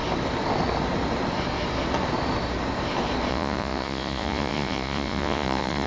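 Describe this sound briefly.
Steady, even running noise of a SEPTA Rotem Silverliner V electric train some way down the track, with a faint steady high-pitched tone above it.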